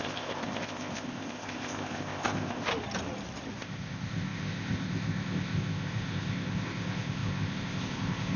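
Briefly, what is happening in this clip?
Diesel engine of a Belarus MTZ tractor running as it pulls a grain trailer over corn stubble, with scattered crackles.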